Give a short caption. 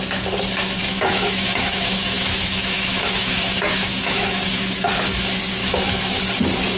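Garlic, onion and tomato sizzling in hot oil in a nonstick pan while being sautéed, with irregular clicks and scrapes of a plastic spoon stirring them against the pan.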